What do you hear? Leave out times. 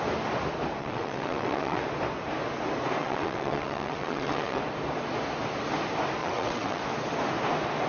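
Odakyu Romancecar electric express train running along an underground platform: a steady rolling noise of wheels on rail, with occasional clicks and a couple of brief wheel squeals.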